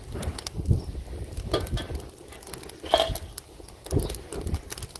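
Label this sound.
wood fire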